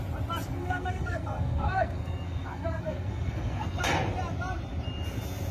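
A Hyundai Universe coach's diesel engine runs at low speed with a steady low rumble as the bus creeps across a steel ferry deck. Voices call out over it, and there is one short loud hiss about three and a half seconds in.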